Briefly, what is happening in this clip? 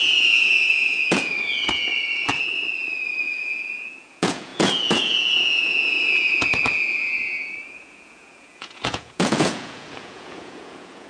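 Fireworks display.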